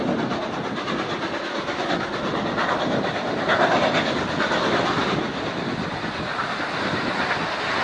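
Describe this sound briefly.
Ex-Queensland Railways steam locomotive 218A working its train across the valley.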